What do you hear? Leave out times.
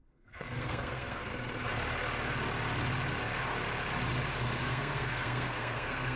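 Electric reciprocating saw cutting through a wooden base board.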